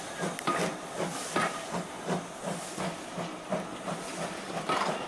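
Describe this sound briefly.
Wooden-bodied teak railway coaches rolling slowly past behind a steam locomotive: the wheels click over the rail joints at irregular intervals, often in close pairs, with a few brief faint squeals. Steam hiss fades away in the first moments.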